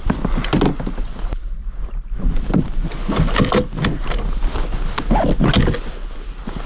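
Kayak paddle and gear being handled in a kayak: an irregular series of knocks, clicks and rustles against the hull.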